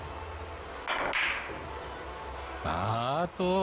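A cue tip strikes a billiard ball, and a quarter second later two resin carom balls click together, the second click ringing briefly. This is a shot on a three-cushion carom billiards table.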